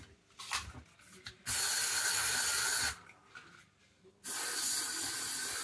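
Aerosol spray can hissing in two long bursts of about a second and a half each, the second a little quieter, after a few small knocks of things being handled at the shelf.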